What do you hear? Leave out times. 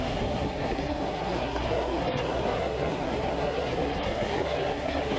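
Racing kart's 9 hp engine running hard through a lap, a loud steady drone that hardly changes.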